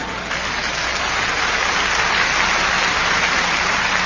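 Audience applauding steadily after a point in a sermon, growing slightly louder.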